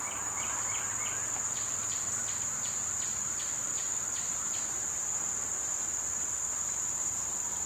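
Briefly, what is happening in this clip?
Outdoor insect chorus.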